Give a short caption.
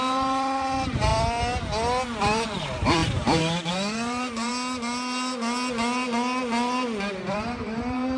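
The 32cc two-stroke engine of a 1/5-scale Losi Mini WRC RC car, fully modified and fitted with a Bartolone tuned pipe, revving up and down over and over as the car is driven.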